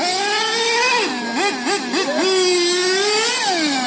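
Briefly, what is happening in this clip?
Radio-controlled model car's small engine revving hard and lifting off again and again as it is driven around the track.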